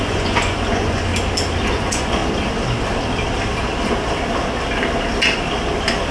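Small metal parts being handled while a screw is fitted with an Allen wrench: scattered short metallic clicks and taps, with two louder clicks late on.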